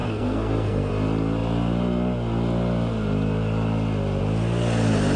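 Can-Am Outlander XMR ATV's V-twin engine running under throttle, its pitch rising and falling as the rider works the gas, and climbing a little near the end.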